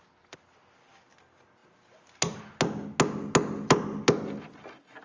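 Hammer striking a chisel wedged against a 1927 Steinway grand's pin block: six sharp blows about two and a half a second, starting about two seconds in. The chisel is working loose a pin block that is glued and doweled on three sides.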